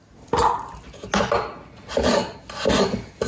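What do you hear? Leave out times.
Chef's knife cutting raw potato into dice on a wooden chopping board: a run of irregular slicing strokes, each ending in a light knock of the blade on the board.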